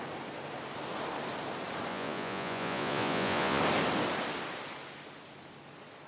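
A rushing swell of noise with no tone in it, rising to a peak a little past three and a half seconds in, then fading away. It is a transition effect laid under the intro title card.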